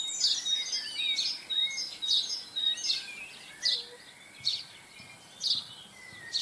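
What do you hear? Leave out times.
Garden songbirds chirping and calling, many short high notes overlapping throughout.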